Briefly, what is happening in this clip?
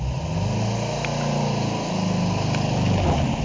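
Small homemade roadster's engine idling steadily.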